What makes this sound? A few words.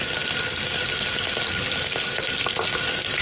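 frying oil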